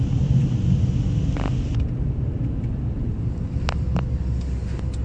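Car's engine and road rumble heard from inside the cabin as it drives slowly. Tyre and wind hiss fades about two seconds in while the low rumble carries on, with a few faint clicks.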